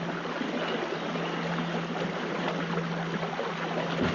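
Shallow spring-fed creek water running and rippling over a gravel riffle around a kayak, a steady rushing burble. A single sharp knock near the end.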